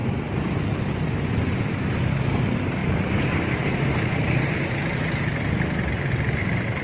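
Steady mixed engine and traffic noise, heard from a Yamaha NMAX scooter moving slowly through heavy city traffic alongside jeepneys and cars. A brighter hiss grows stronger from about halfway through.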